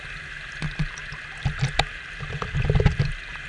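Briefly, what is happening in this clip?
Rushing water of a shallow rocky stream, steady throughout, with irregular clusters of sharp, loud knocks as an American dipper pecks at the camera right at the lens.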